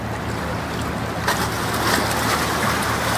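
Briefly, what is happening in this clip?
Offshore supply vessel's diesel engines running with a steady low drone as the ship moves past.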